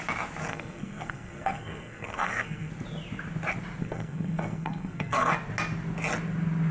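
Metal spatula stirring a wet yogurt-and-masala paste in a steel kadai, with irregular clicks and scrapes against the pan and a couple of louder clatters past the middle. A low steady hum sits underneath.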